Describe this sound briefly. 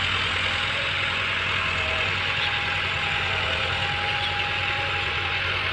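Tractor's diesel engine running steadily under load while pulling a chisel cultivator through dry ground, heard across the field.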